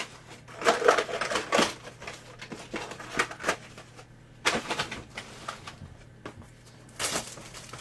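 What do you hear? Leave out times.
Trading-card boxes and their packaging handled on a table: scattered clicks, taps and short crinkling, tearing rustles at irregular intervals, over a steady low hum.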